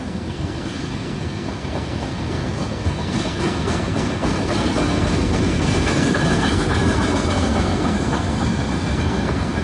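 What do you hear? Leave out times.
Freight cars of a long mixed manifest train (tank cars, gondolas and covered hoppers) rolling past.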